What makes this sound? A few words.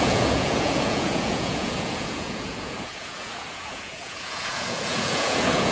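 ocean waves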